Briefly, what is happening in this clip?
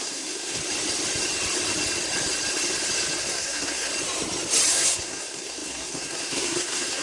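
CNC lathe cutting a 30 mm pitch helical groove with a 5 mm wide OD grooving tool: a steady machine hum.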